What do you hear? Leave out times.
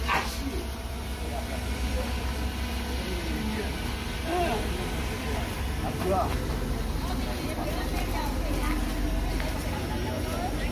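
Indistinct talk of several people in the background over a steady low rumble.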